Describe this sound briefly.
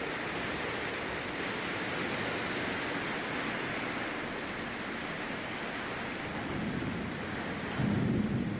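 Heavy rain in a thunderstorm, a steady loud hiss.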